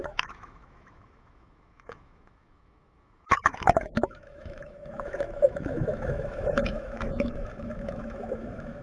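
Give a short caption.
Underwater sound picked up by a camera in a waterproof housing: muffled water churning and gurgling.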